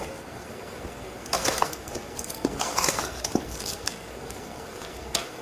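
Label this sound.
spoon stirring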